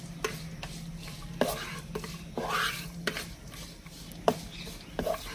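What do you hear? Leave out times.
Wooden spatula stirring and scraping cashews, almonds and sliced coconut roasting in ghee in a heavy iron kadhai.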